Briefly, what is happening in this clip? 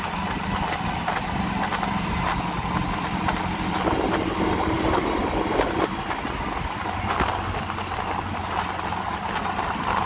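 Auto-rickshaw engine running steadily while under way, with road and wind noise coming through the open side and light rattles.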